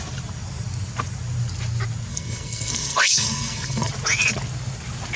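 A macaque gives a sharp, rising squeal about two and a half seconds in, then a shorter squawk a second later, over a steady low hum.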